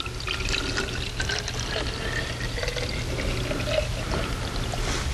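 Water being poured from a plastic jug, a faint trickle, as one inch of water (444 mL) is measured out for a soil infiltration test.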